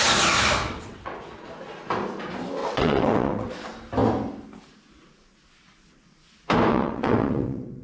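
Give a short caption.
Grinder with a blending disc running against steel, taking rust off down to bare metal so it can be welded.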